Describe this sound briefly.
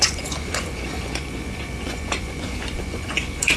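People chewing tacos: irregular wet clicks and smacks of biting and chewing.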